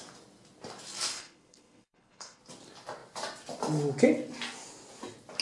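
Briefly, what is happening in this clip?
Scattered clinks and clatter of small hard objects being handled, with short stretches of a man's indistinct voice in between.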